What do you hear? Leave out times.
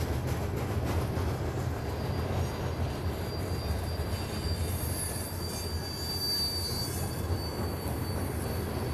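Loaded Norfolk Southern coal hopper cars rolling over a steel girder bridge: a steady low rumble of wheels on rail.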